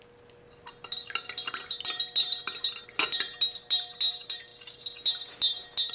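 A utensil stirring liquid in a container, clinking rapidly against its sides from about a second in: lab colorant being mixed into a body spray base.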